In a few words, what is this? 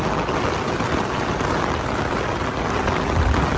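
rain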